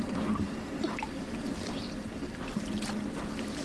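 Light splashing and trickling of shallow pond water as hands work in it by the bank, a handful of short splashes scattered through.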